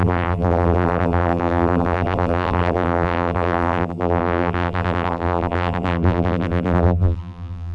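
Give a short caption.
Wind rushing over the microphone, with road noise, from a car being driven.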